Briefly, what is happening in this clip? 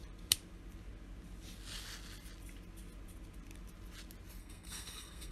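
Small parts of a PenBBS 456 vacuum-filler fountain pen being handled and worked.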